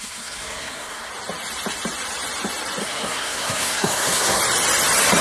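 Mountain bike tyres ploughing downhill through deep dry leaf litter: a rush of rustling leaves with many small crackles. It grows steadily louder as the bike comes close and is loudest just before the end.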